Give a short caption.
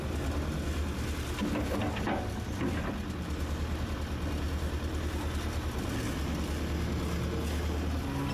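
Hitachi excavator's diesel engine running steadily under working load, heard from inside the operator's cab as the bucket digs and moves wet mud.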